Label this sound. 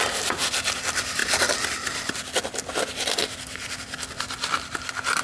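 trowel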